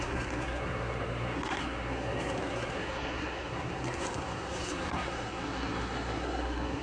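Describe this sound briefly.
Kobelco excavator's engine running steadily under load, its pitch swelling and easing as the arm works. About eight sharp clinks and knocks of stone are spread through it.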